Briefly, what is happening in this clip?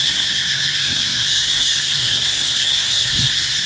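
A faint, steady, high-pitched chorus of insects droning without a break, with a few faint ticks scattered through it.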